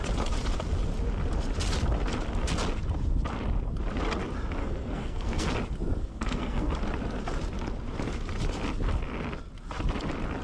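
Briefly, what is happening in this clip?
Wind buffeting a chest-mounted action camera's microphone as a Merida One-Sixty mountain bike runs down a rocky dirt downhill trail, with tyre noise and repeated knocks and clatters from the bike over rocks and roots.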